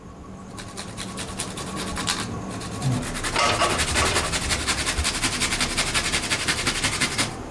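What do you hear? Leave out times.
Garlic being grated on a small handheld metal grater over a steel plate.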